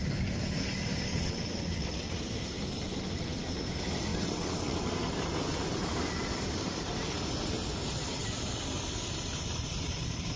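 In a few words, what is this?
engine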